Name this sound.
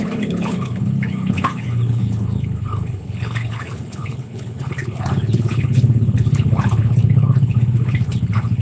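rooster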